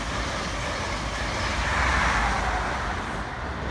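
LNER express passenger train passing close at speed: a loud, steady rush and rumble of wheels on rail and air, swelling about one and a half seconds in and dropping away near the end.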